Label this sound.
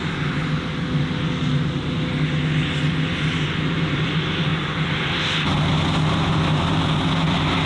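machinery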